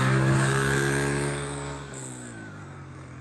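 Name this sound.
ATV engine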